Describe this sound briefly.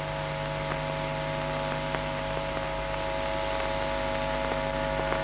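Steady electrical hum with a few faint scattered clicks: the background noise of an old film soundtrack.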